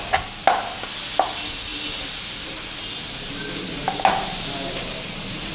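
Knife slicing a tomato on a cutting board: a few sharp knocks in the first second and a half and one more about four seconds in, over a steady sizzle of food cooking on the hot pan.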